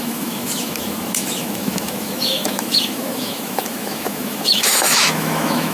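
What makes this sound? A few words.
electric screwdriver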